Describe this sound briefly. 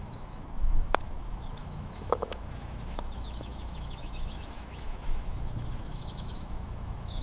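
Putter striking golf balls on a putting green.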